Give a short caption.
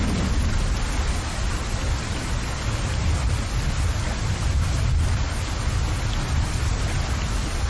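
Steady rain with low rolls of thunder.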